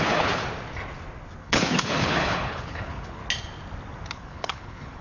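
Two shots from a 10-gauge double-barrel magnum shotgun loaded with 0000 buckshot, fired about two seconds apart, each report followed by about a second of fading echo. A few faint sharp clicks follow.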